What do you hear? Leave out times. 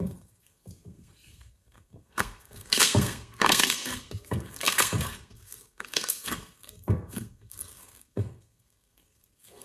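Hands squeezing, pressing and folding a large mass of glossy slime: wet, crackling clicks and squelches in irregular bursts, with short pauses between handfuls.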